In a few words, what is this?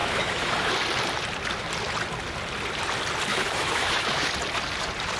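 water waves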